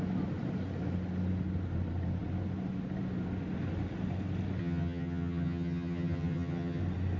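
Kubota DC70 rice combine harvester running steadily as it drives through the field cutting and threshing rice, its diesel engine a constant low drone over a clatter of machinery.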